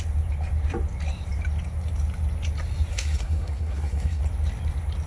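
A dog lapping milk from a stainless steel bowl: quick, irregular wet laps and slurps, with a steady low rumble underneath.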